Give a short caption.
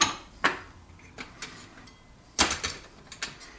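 Short clusters of metal clicks and scrapes as the steel stovepipe collar with its damper is handled against a bench vise.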